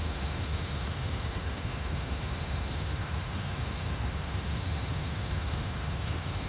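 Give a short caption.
Steady chorus of insects such as crickets: a continuous high-pitched drone on two pitches, over a faint low rumble.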